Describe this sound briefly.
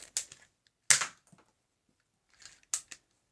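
Plastic clicks of a Nerf Zombie Strike foam-dart pistol being worked.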